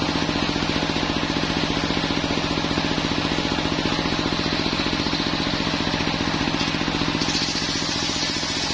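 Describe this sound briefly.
Homemade circular sawmill running steadily on its belt-driven stationary engine, the blade cutting through a coconut-wood beam with a high hiss.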